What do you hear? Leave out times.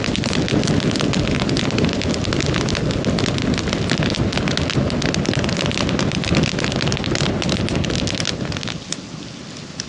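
Wood campfire crackling, with frequent sharp pops from the burning logs.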